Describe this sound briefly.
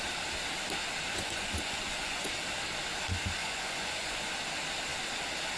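Steady faint hiss of room and microphone noise with scattered soft clicks and a few dull low knocks from a computer mouse and keyboard in use.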